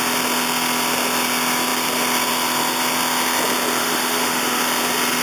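Small outboard motor on an inflatable dinghy running steadily at speed while towing a tube, a constant hum under a rush of wind and water from the wake.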